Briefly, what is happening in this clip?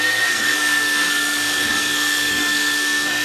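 Foot-pedal plush-toy stuffing machine running, its blower blowing fluff through a metal tube into a teddy bear with a steady whine.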